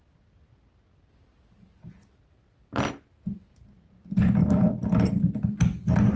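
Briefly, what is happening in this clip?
Metal padlock being handled.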